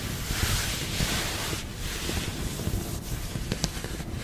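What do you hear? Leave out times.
Soft ASMR back-scratching sounds.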